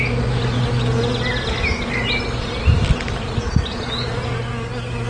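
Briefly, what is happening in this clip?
Swarm of honeybees foraging in a flowering maple tree, their wings making a steady, continuous hum.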